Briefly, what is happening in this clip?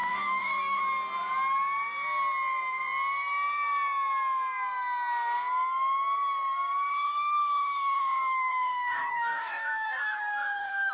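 Several fire truck sirens sounding at once as the apparatus pass.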